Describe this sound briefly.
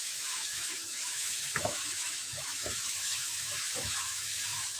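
Wooden spoon stirring an onion-tomato masala frying in oil in a metal wok.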